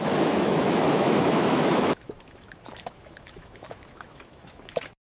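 Ocean water rushing like breaking surf, loud for about two seconds, then cut suddenly to a much quieter wash of water with scattered small ticks. It stops abruptly near the end.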